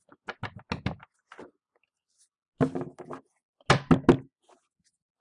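Trading cards being handled and knocked against a wooden desk: a quick run of light knocks and clicks, then louder bumps about two and a half and three and a half seconds in.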